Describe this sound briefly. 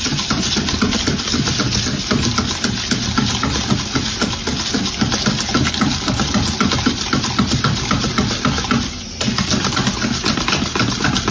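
Wire whisk beating a runny mixture in a stainless steel bowl: fast, even rattling clicks of the wires against the metal, with a wet slapping.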